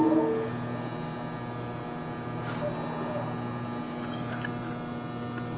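A steady hum made of several constant tones, with a short tone sounding briefly at the start.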